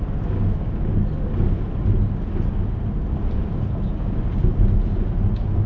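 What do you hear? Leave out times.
Steady low rumble of a bicycle rolling over pavement.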